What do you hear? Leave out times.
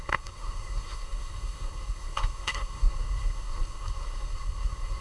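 Sharp clicks and knocks of gear on a fishing kayak while it is paddled.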